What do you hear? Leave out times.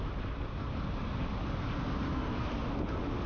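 Motorcycle under way at steady cruising speed: wind rushing over the microphone over the engine's running note and tyre noise, with other traffic on the road.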